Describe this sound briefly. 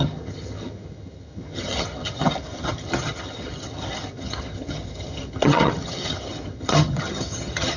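Thin spring roll wrappers peeled apart sheet by sheet, giving a soft, papery rustling and rubbing. A few sharp taps cut through it.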